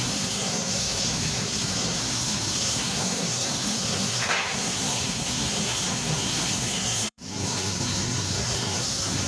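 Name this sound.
machinery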